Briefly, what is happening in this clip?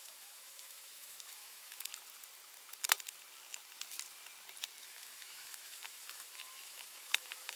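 Scattered small clicks and taps of plastic cordless-drill parts, the gearbox and housing, being handled and fitted together by hand, over a faint steady hiss.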